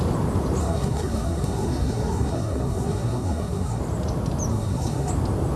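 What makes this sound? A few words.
birds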